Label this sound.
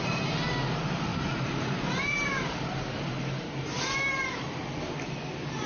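cat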